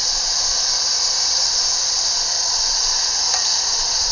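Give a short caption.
Garfish balls and roux sizzling in a cast-iron pot.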